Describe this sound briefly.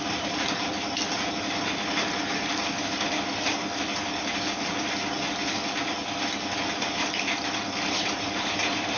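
Eating by hand: many small wet clicks and smacks from chewing and from rice and chicken curry being squeezed and mixed with the fingers on a plate, over a steady low hum.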